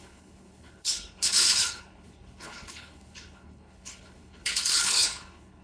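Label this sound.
handling noise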